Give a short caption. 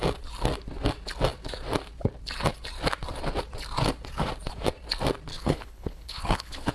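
A person biting and chewing ice, close up.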